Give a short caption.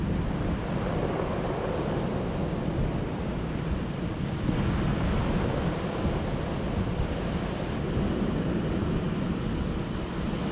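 Ocean surf breaking and washing up a beach of rounded cobbles, with wind on the microphone.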